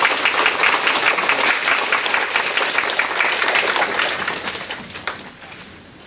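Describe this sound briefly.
Audience applause.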